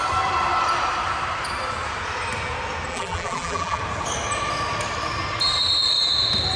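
Sounds of a youth basketball game: a basketball bouncing on the court amid background voices, with a brief high-pitched tone a little over halfway through.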